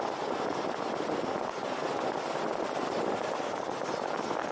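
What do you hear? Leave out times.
Continuous wind rush and buffeting on the microphone of a camera riding along on a road bicycle at speed, mixed with tyre-on-road noise.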